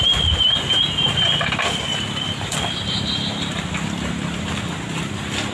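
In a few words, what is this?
pole handling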